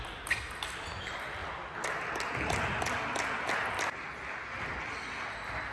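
Table tennis ball clicking sharply off bats and table during a rally. Midway it gives way to a run of quick, evenly spaced ball clicks over a brief swell of noise from the hall.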